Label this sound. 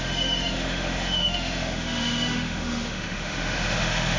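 wheel loader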